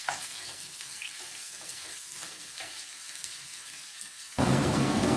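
Sliced onions frying in oil in a pan: a faint steady sizzle with scattered small crackles and taps of a wooden spatula. Near the end a much louder, dense sound cuts in suddenly.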